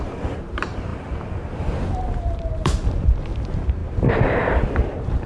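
Phillips screwdriver working the screws of a motorcycle's handlebar switch housing: a few light clicks, one sharper click about two and a half seconds in, and a short breathy rush near the end.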